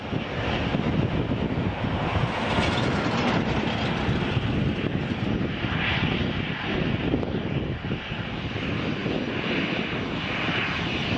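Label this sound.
jet engine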